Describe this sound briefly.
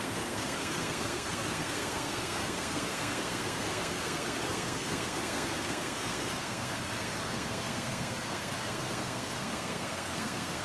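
A small forest stream rushing over rocks in a low cascade: a loud, steady rush of water.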